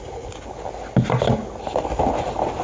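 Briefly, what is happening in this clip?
Makeup products and cardboard packaging being handled and pulled out of a cosmetics case: scattered clicks and knocks with rustling.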